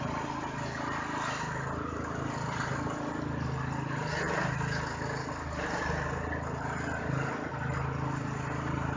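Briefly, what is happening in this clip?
Organic-waste shredder powered by a small engine, running steadily under load as it chops vegetables into fine shreds.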